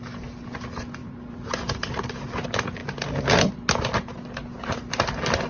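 Crinkling and crackling of a Faraday bag being handled as a portable shortwave radio is slid into it: irregular sharp clicks, with the loudest crackle about three seconds in.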